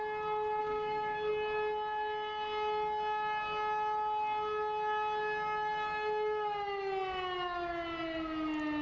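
Fire siren sounding the fire-brigade alarm: one steady wail that, about six seconds in, begins to fall slowly in pitch as the siren winds down.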